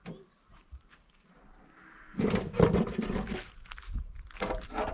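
Stones being loaded into a steel wheelbarrow, clattering and clanking against the metal tray. A loud cluster of knocks comes about two seconds in, and another near the end, each leaving a brief metallic ring.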